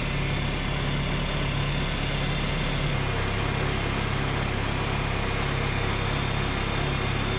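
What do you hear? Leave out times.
Farm tractor engine running steadily while towing a portable grain auger, its note stepping up or down a few times.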